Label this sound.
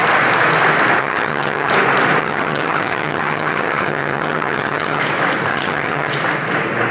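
applause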